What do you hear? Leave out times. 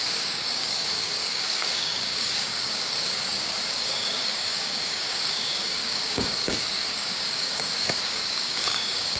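Steady insect chorus.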